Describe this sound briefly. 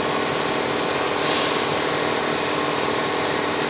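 Automatic submerged-arc light-pole welding machine running.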